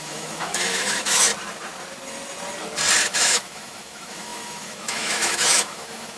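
Small electric drive motors of a Cubelets-and-LEGO robot whirring in three short bursts about two seconds apart as the robot shifts along its track.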